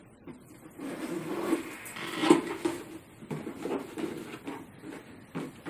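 Louis Vuitton Speedy 35 handbag in Damier Azur coated canvas being handled and set down on its dust bag: rustling with scattered light clicks and knocks, the sharpest about two seconds in.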